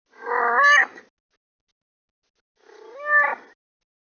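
A calico cat meowing twice, close up: a louder meow that rises in pitch at its end, then a second, quieter one about two seconds later.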